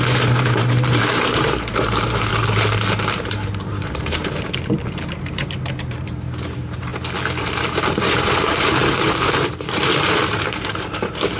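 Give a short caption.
Plastic packaging crinkling and rustling as it is handled and unwrapped, in two longer stretches.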